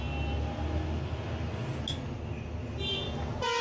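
A short, loud horn toot near the end, over a steady low rumble of background noise, with a faint tap about halfway through.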